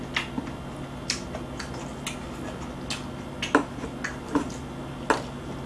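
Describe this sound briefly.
Close-up eating sounds: irregular sharp clicks and smacks of chewing braised monkfish and bean sprouts, mixed with chopsticks picking at the food, over a faint steady low hum.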